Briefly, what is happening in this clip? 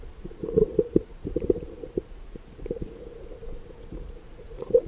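Muffled underwater sound picked up by a submerged camera in its waterproof housing.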